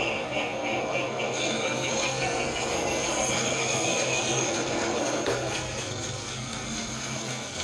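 Bandsaw running with a steady motor hum while its blade cuts a relief cut into a small wooden board, the cutting adding a rising whine from about a second in. About five seconds in there is a sharp click as the saw is switched off, and the sound begins to ease as the blade coasts down.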